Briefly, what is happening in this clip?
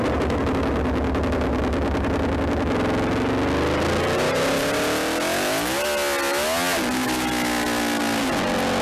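Aprilia Tuono V4 motorcycle's V4 engine running on the move.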